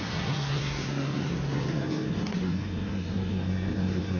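An engine running steadily, a low pitched hum, with a single short click about halfway through.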